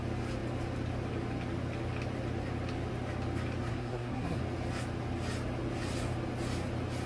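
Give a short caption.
Steady hum of an electric fan.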